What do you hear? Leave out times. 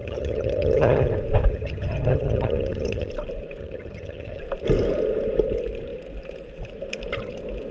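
Muffled water sloshing and gurgling, heard by a camera held underwater.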